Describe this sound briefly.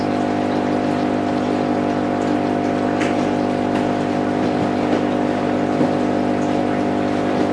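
Steady hum of an aquarium air pump, with water bubbling from the air stone in the tank. A few faint clicks come through.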